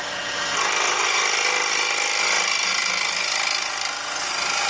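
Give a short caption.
Wood lathe spinning a wooden pen blank while a skew chisel shaves it to final shape: a continuous scraping hiss of wood being cut over the lathe's running hum.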